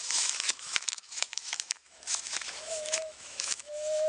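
Paper money rustling and crinkling as it is handled, with a plastic container knocking against it. About three seconds in, and again a second later, come two short steady mid-pitched tones, the second the loudest sound here.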